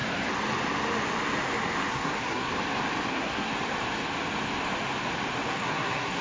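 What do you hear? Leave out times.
Steady rushing of a shallow, stony stream flowing.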